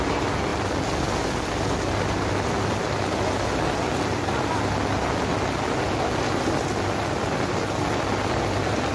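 Heavy rain pouring steadily onto a tarpaulin and umbrellas, a dense even hiss with a steady low hum underneath.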